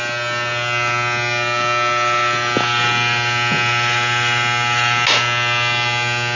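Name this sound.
hair clippers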